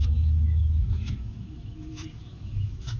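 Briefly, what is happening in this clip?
A long-handled hoe chopping into clay soil.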